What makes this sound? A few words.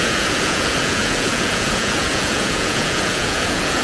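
waterfall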